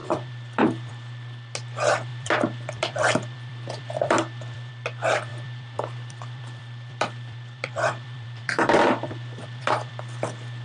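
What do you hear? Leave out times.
A foil-wrapped trading card pack being torn open and the cards handled: foil tearing and crinkling.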